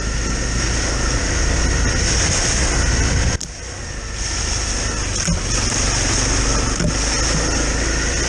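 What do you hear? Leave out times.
Honda CRF250L single-cylinder four-stroke trail bike running along a muddy green lane, its engine heard under heavy wind buffeting on the camera microphone.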